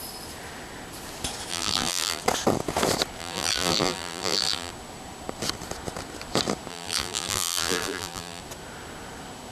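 Two kittens scuffling in play: irregular scratches, scrapes and light knocks from their paws and claws, coming in clusters from about one and a half seconds in until near the end.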